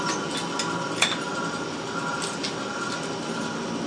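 Steady hiss of a glassblowing lathe's gas burner flame under a faint machine hum, with a few light clicks and taps; the sharpest comes about a second in. The clicks come from handling at the lathe chuck as a finished glass O-ring joint is loosened and taken off.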